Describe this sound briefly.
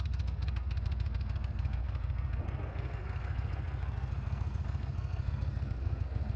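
2019 Indian Chief Dark Horse's Thunder Stroke 111 V-twin idling steadily through an aftermarket Rinehart exhaust.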